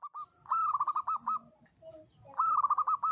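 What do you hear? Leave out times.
Zebra dove (perkutut) cooing.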